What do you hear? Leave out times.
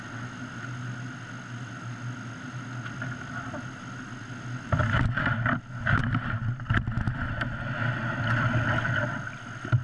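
Steady rush of whitewater rapids, with scattered knocks of a plastic whitewater kayak and its paddle.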